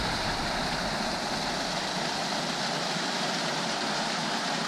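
Canyon creek water pouring between boulders into a pool: a steady, even rush of running water.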